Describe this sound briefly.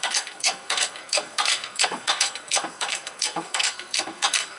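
Hand-pumped hydraulic bottle jack on a shop press.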